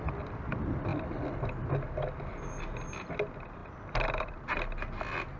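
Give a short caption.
Wheels rolling over paving stones: a steady low rumble with many scattered rattling clicks and knocks.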